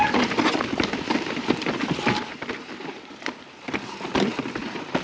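Mountain bike ridden over a rough trail: the tyres clatter over rocks and roots, with a constant uneven rattle of the bike. A short squeal comes near the start.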